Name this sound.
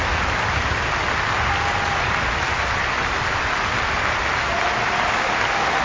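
audience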